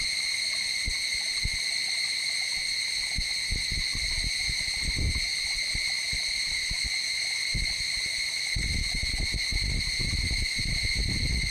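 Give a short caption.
Steady high-pitched insect chorus, unbroken.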